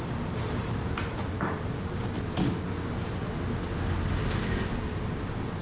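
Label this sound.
cutlery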